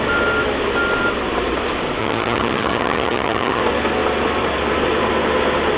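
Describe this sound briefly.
Bulldozer diesel engine running steadily.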